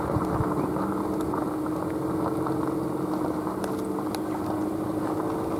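Steady low drone of a distant engine, with a few faint sharp ticks scattered through it.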